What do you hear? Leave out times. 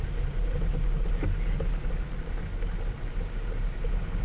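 A small motorboat running underway: a steady engine drone and low rumble of the hull moving through the water, with a couple of knocks.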